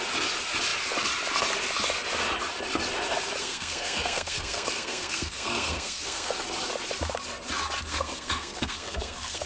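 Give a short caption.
A Scotch-Brite pad scrubbing a porcelain toilet bowl with Bar Keepers Friend cleanser, a steady scratchy rubbing. The scrubbing is working out scratch marks that a toilet auger left in the porcelain.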